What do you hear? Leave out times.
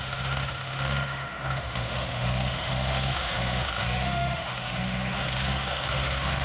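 Farm tractor's diesel engine running under load as it drives across ploughed, furrowed soil, a steady low hum that grows louder as the tractor comes closer.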